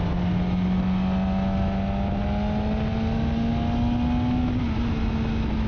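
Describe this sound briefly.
BMW S1000RR sport bike's inline-four engine heard from on board over a steady rush of wind.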